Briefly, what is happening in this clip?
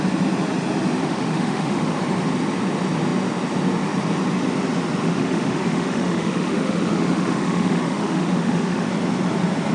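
Steady vehicle rumble with a constant hiss over it.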